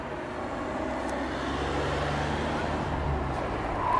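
Road traffic: a car passing on the street, a steady tyre-and-engine hum that swells slightly in the middle and then eases off.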